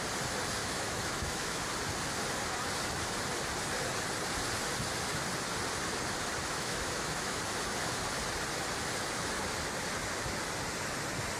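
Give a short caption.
Muddy flash floodwater carrying debris, rushing past in a loud, steady torrent.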